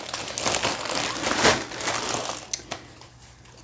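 A plastic bag crinkling and rustling as it is handled and rummaged through. The crinkling comes in bursts with sharp crackles, loudest about halfway through, then dies down to faint handling in the last second.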